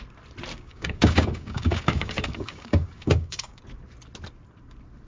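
A series of hard knocks and thumps on a boat's shooting deck as bowfishing gear is handled: a bow being picked up and moved around. The three loudest come about one, two and a half and three seconds in, with lighter clicks after.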